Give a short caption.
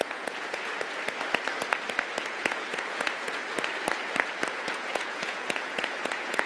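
Concert hall audience applauding after a performance, a dense mass of clapping.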